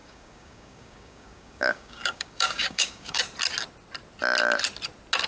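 Whitetail deer grunt call blown twice: a short grunt about two seconds in and a longer one a little before the end, imitating a rutting buck. Sharp clicks and knocks fall between and around the grunts.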